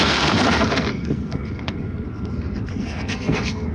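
Plastic carrier bag rustling as a hand digs into it, loudest in the first second. This is followed by faint scattered clinks and ticks of old coins and metal finds being moved about inside the bag.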